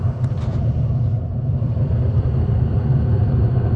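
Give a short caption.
Gas furnace running just after a successful hot-surface ignition: the lit burners and the draft inducer fan make a steady low rumble.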